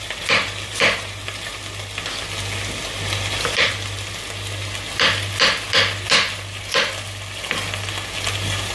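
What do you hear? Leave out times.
A kitchen knife chopping through a carrot onto a wooden cutting board.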